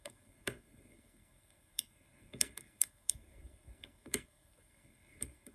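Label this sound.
lock pick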